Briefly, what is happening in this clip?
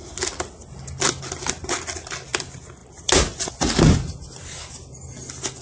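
Bundled brown paper yard-waste bags handled while their plastic strapping is tugged by hand. The paper rustles and crinkles with scattered clicks. There are a few sharp knocks.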